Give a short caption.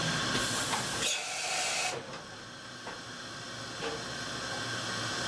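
Matsuura MC-660VG CNC vertical machining center running under power: a loud, steady hiss and whir with faint whining tones.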